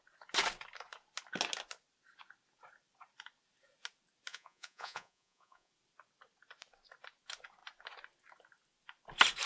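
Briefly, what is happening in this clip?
Close-up handling of a foam RC model airplane and its small plastic parts: scattered light clicks, taps and rustles.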